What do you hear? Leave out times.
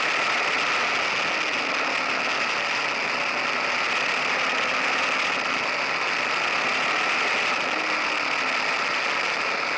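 KTM 1050 Adventure's V-twin engine running under way, mixed with steady wind and road noise picked up right beside the engine and exhaust header. The engine pitch wavers slightly with no break or gear change standing out.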